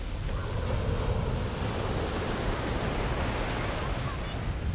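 Ocean surf breaking and washing up the sand at the water's edge: a steady, loud rushing.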